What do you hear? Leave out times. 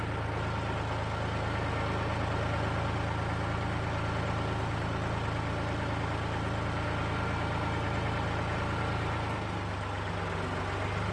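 Tractor engine running steadily at slow working speed while pulling a side-mounted vineyard hoe through the soil.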